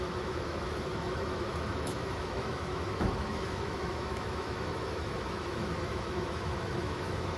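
Steady mechanical hum over a constant hiss, with one light click about three seconds in.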